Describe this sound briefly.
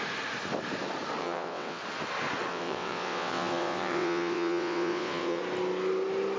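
A car drives past on the race track over a steady hiss.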